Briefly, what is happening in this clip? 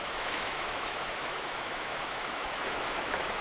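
Steady rush of flowing river water, an even hiss with no break.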